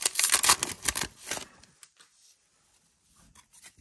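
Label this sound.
card pack wrapper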